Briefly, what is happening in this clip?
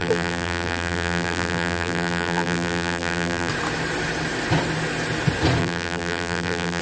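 Kitchen tap running water steadily into a sink, starting and stopping abruptly.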